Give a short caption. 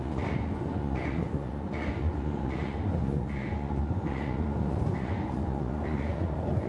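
Alstom Citadis tram running along the line, heard from inside the driver's cab: a steady low rumble of wheels on rail and traction drive.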